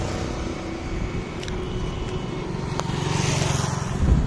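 Road traffic going past on a highway: a steady rumble of engines and tyres, with one vehicle's engine swelling as it passes about three to four seconds in, followed by a short low thump.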